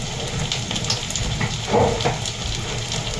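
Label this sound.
frying food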